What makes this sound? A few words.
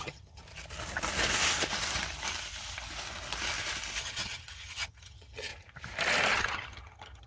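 paper napkin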